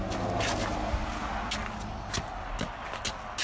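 Footsteps on snow-patched ground with a steady low rumble on the microphone, and a few sharp clicks in the last two seconds, the loudest about two and a half seconds in.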